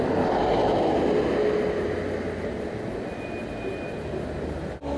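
Distant vehicle rumble in city ambience, swelling in the first second and then slowly fading away.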